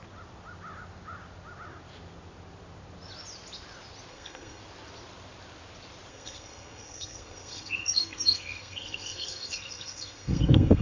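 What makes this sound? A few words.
wind noise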